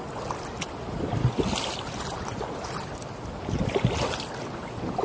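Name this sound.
kayak paddle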